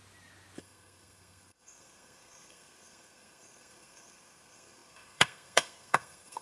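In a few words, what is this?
digging stick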